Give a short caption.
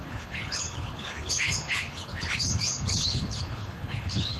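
Small birds in an aviary chirping: many short, high chirps and tweets, one after another, over a low background rumble.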